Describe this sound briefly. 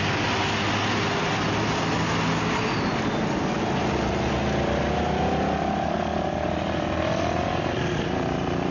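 Heavy diesel trucks driving past on a road.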